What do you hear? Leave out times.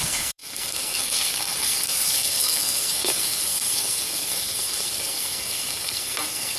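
Battered chicken pieces deep-frying in hot oil in a metal wok: a steady sizzle and bubbling.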